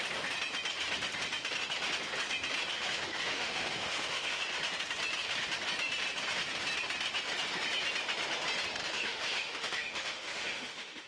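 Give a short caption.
Freight train cars rolling past, wheels clattering over rail joints.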